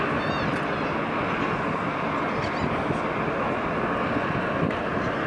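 Steady wind noise on the microphone over open harbour water, with a few short, high bird calls in the first second and fainter ones about halfway through. A brief thump of wind comes near the end.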